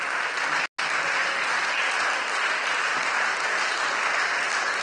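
Audience applauding steadily as the dancers take their bows, with the sound cutting out for an instant just under a second in.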